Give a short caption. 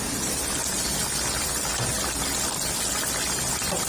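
Pork ribs simmering in sauce in a wok: steady bubbling with scattered pops and taps as a spatula stirs them.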